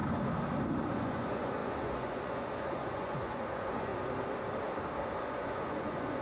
Brewery Moucha, sounds of brewing craft beer, Údolní, Praha-Praha, Czechia - Adding precisely 2 minutes of hot water
On my visit to the Moucha Brewery I was very kindly given a small tour by Jan the head brewer there. Brewing was his life. He was previously employed by the old brewery when the full scale industry operated in Braník years ago. Today’s craft brewery is smaller in scale and a relatively quiet process. He allowed me to record a couple of the events which made sound. This one is adding hot water to the vats where the grain is fermenting. It must last for precisely two minutes.
Praha, Česko, 7 April, 10:47